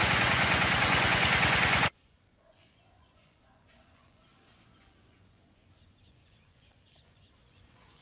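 Miniature gasoline engine belt-driving a small water pump, running loud with a rapid, even firing beat. About one and a half seconds in, the sound cuts off suddenly, leaving faint outdoor ambience: a steady high insect drone and a few faint bird chirps.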